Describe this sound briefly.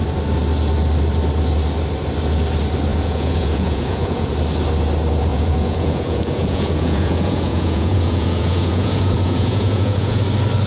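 A train running at speed, heard from a coach hauled by a WDP4D diesel locomotive. A steady wind-and-rail rumble runs under the engine's low drone, and a faint whine slowly rises in pitch as the train gathers speed.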